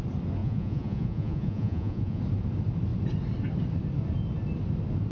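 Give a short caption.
Steady low rumble of a Boeing 777-200's engines and airflow heard inside the economy cabin as the airliner descends at low altitude.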